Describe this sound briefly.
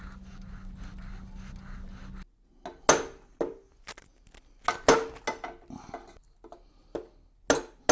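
A rubber mallet knocking a drill chuck upward onto a drill press's JT33 taper spindle to seat it by friction.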